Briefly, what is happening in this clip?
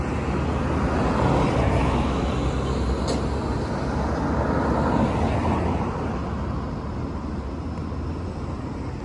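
Road traffic passing close by: a steady rumble of cars.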